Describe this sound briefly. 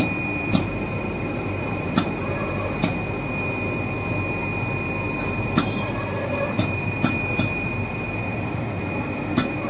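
Richpeace automatic single-ply cutting machine running: a steady mechanical whirr with a constant high whine, punctuated by frequent, irregular sharp clicks.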